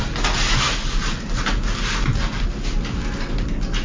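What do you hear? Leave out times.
Rustling and scraping of a carp cradle's fabric protective cover being folded back and pulled off.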